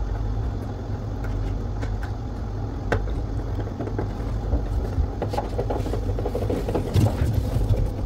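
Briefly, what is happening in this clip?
Screwdriver turning the screw of a worm-drive hose clamp on a washing machine's corrugated rubber drain hose, with faint, irregular clicks and scrapes as the clamp is tightened.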